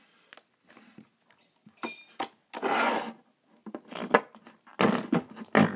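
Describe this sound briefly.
Bubbly slime being squeezed and poked by hand.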